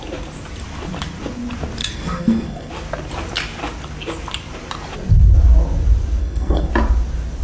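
Close-miked chewing and wet mouth sounds of someone eating a bite of chicken curry and roti, full of small sharp clicks and smacks. From about five seconds in, a low rumble sets in under the clicks.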